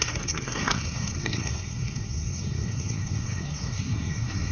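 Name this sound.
duckling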